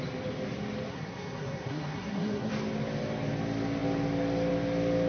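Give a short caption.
Turboprop engine of a parked Beechcraft King Air spooling up.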